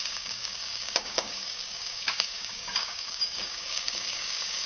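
Crushed ginger and garlic sizzling in hot oil in a nonstick pan, stirred with a silicone spatula: a steady frying hiss with a few sharp clicks over the first three or four seconds.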